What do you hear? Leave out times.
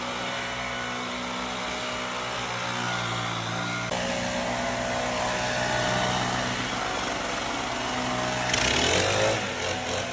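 Backpack leaf blower engine running at high throttle, blowing air.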